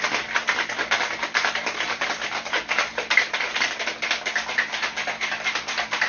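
Ice cubes rattling fast inside a metal cocktail shaker as it is shaken to blend vodka, lime juice and ginger syrup. The rattle stops just before the end.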